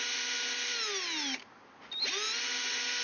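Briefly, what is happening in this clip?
Opened 14.4-volt cordless drill run on about 26 volts through its own variable-speed trigger switch: a steady high-pitched whine that steps up slightly.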